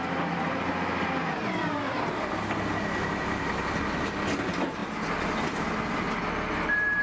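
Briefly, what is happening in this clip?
Wheel loader's diesel engine running and revving up and down as the loader works its arms through a quick-coupler change.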